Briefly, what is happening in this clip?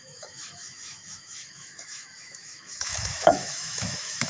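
Wooden rolling pin rolling dough out on a marble rolling board: a soft, steady rubbing.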